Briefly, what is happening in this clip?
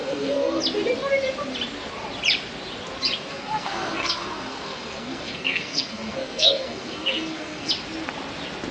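Small birds chirping repeatedly.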